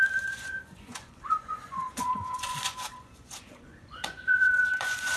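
Three long, steady whistled notes, the middle one dipping slightly in pitch, over sharp cracks and rips of coconut husk being torn off on a pointed husking stake.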